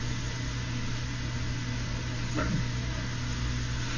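Steady low machine hum with an even hiss: the room tone of a classroom.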